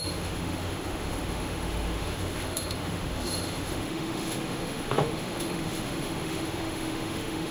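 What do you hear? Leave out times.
A steady mechanical hum with a few sharp metallic clinks, about four, from steel bolts and washers being handled and set into aluminium hydraulic gear-pump bodies.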